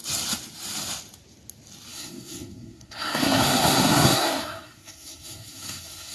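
Battery-powered electric chainsaw running for about a second and a half as it cuts a small sapling near the ground: a steady motor whine with the chain's cutting noise, winding down at the end. Before it, rustling of feet in dry fallen leaves.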